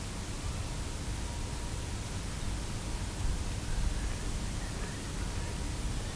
Three owl calls ... tawny ... little ... barn ... open lavalier mics clipped to hedgerow ... bird calls from ... curlew ... pheasant ... skylark ... redwing ... blackbird ... some background noise ... tawny calling first ... later has an altercation with little owl ... barn owl right at the end of track ... lots of space between the sounds ...
Malton, UK